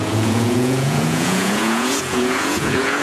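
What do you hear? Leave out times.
Turbocharged Mercedes E320 engine revving hard as the car drifts on wet pavement, its pitch rising and falling.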